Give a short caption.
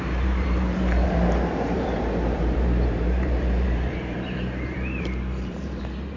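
A car passing by.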